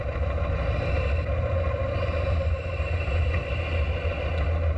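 Kawasaki Vulcan 900 V-twin cruiser motorcycle riding along at a steady pace: a steady low engine rumble mixed with wind noise on the camera microphone.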